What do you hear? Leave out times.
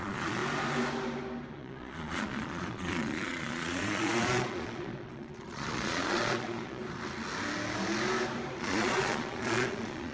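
Monster truck's supercharged V8 revving hard and repeatedly, its note climbing and dropping with each burst of throttle during a freestyle run.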